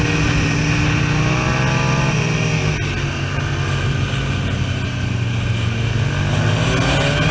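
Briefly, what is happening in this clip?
Honda sport motorcycle engine heard from onboard, its pitch repeatedly rising and falling as the rider accelerates, shifts and rolls off through the bends. Wind noise rushes over the microphone throughout.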